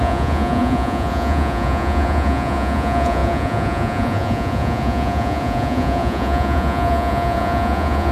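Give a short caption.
Steady drone of diesel construction machinery running, with a low hum and a constant high whine held on top.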